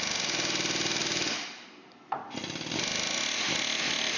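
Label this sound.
air hammer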